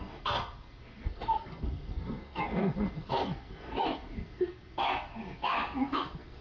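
Small fluffy dog yapping at its own reflection in a mirror: about eight short, sharp barks at an uneven pace.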